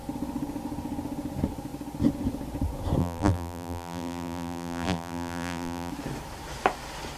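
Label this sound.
movement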